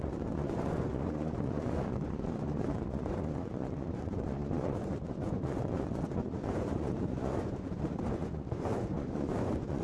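Strong wind buffeting the camera's microphone in a steady, gusting rush.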